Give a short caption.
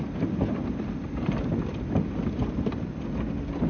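TGA Breeze S4 GT electric mobility scooter driving along a rough dirt track, its drive motor giving a steady hum. Frequent clicks and rattles come from the scooter going over the bumpy ground.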